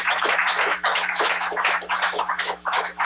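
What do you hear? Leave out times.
Scattered applause from a small audience.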